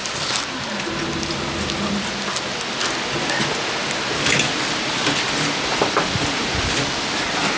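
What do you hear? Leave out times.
A fillet knife cutting and scraping a small bass on a wooden cleaning board: scattered clicks and scrapes over a steady hiss.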